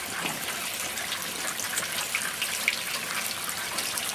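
Water running and trickling steadily, with faint scattered ticks: methane-laden water flowing into a jug, the gas that comes out of it collecting and being burned off at a tube.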